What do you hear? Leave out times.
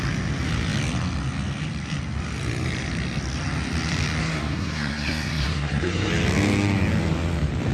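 Several motocross bikes racing on a sand track, their engines revving up and down as they pass and overlapping one another.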